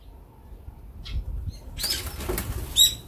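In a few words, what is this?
sparrow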